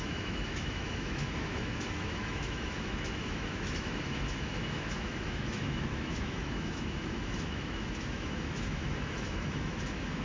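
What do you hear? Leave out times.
Gravure printing press running.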